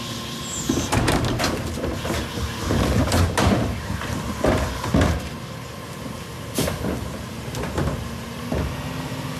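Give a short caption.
Rear-loader garbage truck running.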